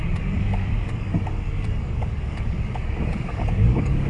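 Road noise heard from inside a car on a wet road: a steady low engine and tyre rumble with a hiss of tyres on water, and faint regular ticking.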